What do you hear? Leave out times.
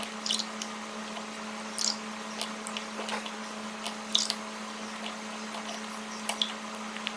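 A metal fork stirring thick cornstarch-and-water oobleck in a glass bowl, giving short, irregular scrapes and clicks against the glass as fresh cornstarch is worked in. A steady low hum runs underneath.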